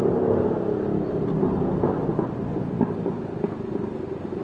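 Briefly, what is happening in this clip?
CC 203 diesel-electric locomotive running under load as it hauls a passenger train past, a steady droning engine note.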